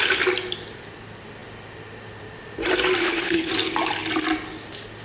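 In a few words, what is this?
water pouring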